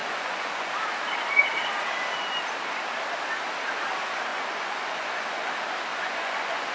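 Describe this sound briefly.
Steady rush of a mountain stream cascading over a small weir and tumbling between boulders. Two brief faint sounds stand out over it.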